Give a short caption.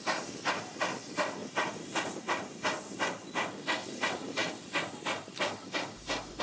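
Steam locomotive working a train.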